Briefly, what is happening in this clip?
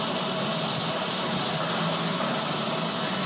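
Steady background hiss of room tone with a faint low hum.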